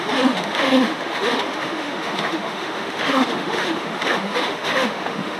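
Shallow mountain stream rushing steadily over stones, with irregular louder splashes through the middle.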